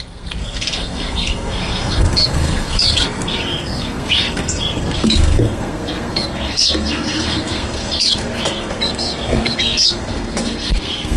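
Many small birds chirping and twittering in quick, overlapping short calls, with a few brief low thumps underneath.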